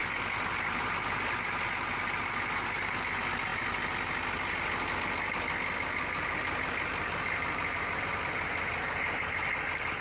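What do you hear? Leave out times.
A 1986 Chevrolet K30 CUCV's 6.2-litre V8 diesel idling steadily.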